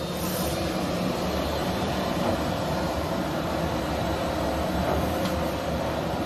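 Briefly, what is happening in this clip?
Thermwood CNC router running, with its head travelling along the gantry: a steady mechanical rumble with a hiss over it.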